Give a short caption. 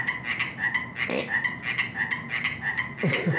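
Frogs calling from the waterfall.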